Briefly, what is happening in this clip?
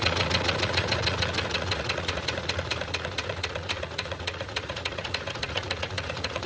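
Wilesco D32 live-steam model engine running steadily under steam, its cylinders and linkages making a rapid, even mechanical clatter.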